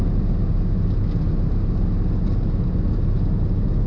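1985 GMC 3500's 6.2-litre V8 diesel running steadily at cruising speed, heard from inside the cab, with steady road noise on a wet road.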